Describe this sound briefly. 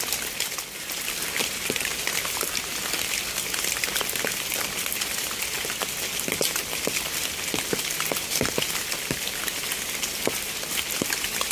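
Steady rain hiss with many close raindrops hitting a surface as irregular sharp drips and taps.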